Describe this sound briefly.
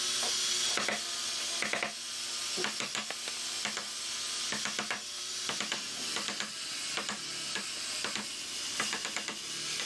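Makita corded jigsaw cutting through a wooden board.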